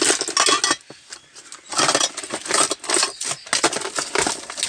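Hands rummaging through the loose items in a car's centre console: packaging and small objects rustling and clattering, with a short lull about a second in.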